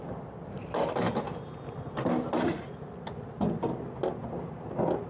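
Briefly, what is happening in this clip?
Stainless-steel gas stove body and burner parts being handled and moved about: an irregular run of knocks, clinks and scrapes of thin sheet metal, some of them sharp.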